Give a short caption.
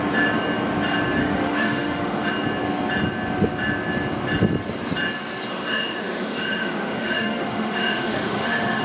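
Amtrak Amfleet passenger coaches rolling slowly past, wheels knocking rhythmically over rail joints, with a steady high whine throughout.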